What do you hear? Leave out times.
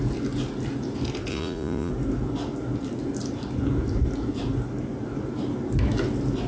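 Cooked lentils and rice being scooped with a serving spoon from a stainless steel pan into a glass baking dish: soft wet squishing and scraping, with four sharp clinks of the spoon on the cookware.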